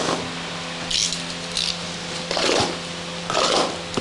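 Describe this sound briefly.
Shrink-wrapped cardboard blaster boxes being handled on a table: scattered light knocks and taps.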